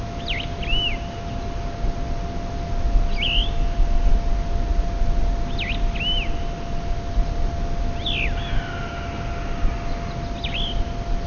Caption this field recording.
Pool Creek Canyon ambience, on the summer Solstice